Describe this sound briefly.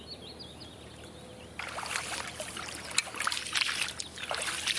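Rubber chest waders wading through shallow floodwater.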